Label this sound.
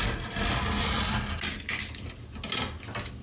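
utility knife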